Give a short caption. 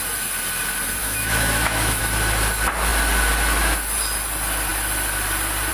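Large vertical band saw cutting big timber: a steady high-pitched blade whine over the rasp of the blade in the wood. The low rumble swells and eases several times as the piece is pushed through.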